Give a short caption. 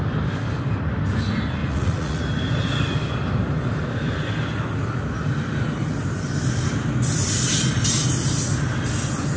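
CSX double-stack intermodal freight train rolling past at close range: a steady rumble of steel wheels on rail with rhythmic clicking over the rail joints.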